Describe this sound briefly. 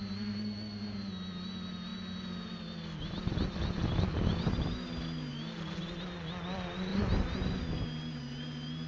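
Quadcopter's electric motors and propellers whining in flight, the pitch wavering up and down as the throttle changes.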